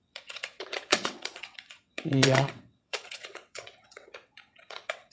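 Computer keyboard typing: a run of uneven key clicks, with one slowly dictated word about two seconds in.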